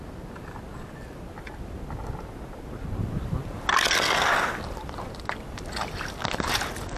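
A pike splashing and thrashing in an ice-fishing hole as it is hauled up by hand on the line, loudest in a sudden burst about four seconds in. Near the end come more splashes and slaps as the fish is pulled out onto the wet ice.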